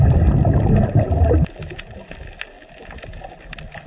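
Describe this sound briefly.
Scuba diver's exhaled bubbles heard underwater.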